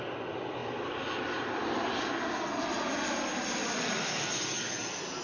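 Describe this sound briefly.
ATR 42-600 twin-turboprop airliner on landing approach passing low overhead: its Pratt & Whitney PW127 turboprops and propellers grow steadily louder.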